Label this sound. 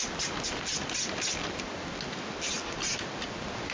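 ratchet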